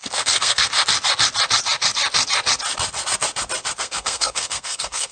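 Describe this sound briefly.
A rotary tool spinning a disk brush whines steadily as it scrapes old black paint from inside a brass binocular barrel.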